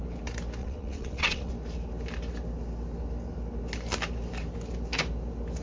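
Oracle card deck shuffled by hand, cards sliding against each other, with several sharper card slaps spread through it over a steady low hum.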